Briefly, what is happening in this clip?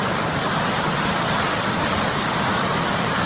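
A mountain river swollen by heavy rain, rushing with a steady, unbroken noise of water.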